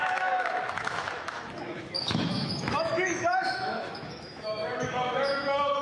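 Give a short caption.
Basketball being dribbled and bouncing on a hardwood gym floor, with players' voices calling out.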